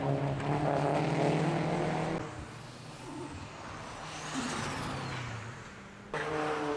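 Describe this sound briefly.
Several cars passing one after another on a racing circuit, engines rising and falling in pitch as they accelerate and change gear through the corners.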